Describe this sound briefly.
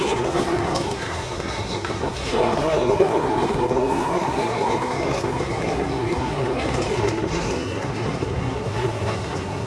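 Calcutta electric tram running along street track, clanking, with knocks from the wheels and a steady whine held throughout.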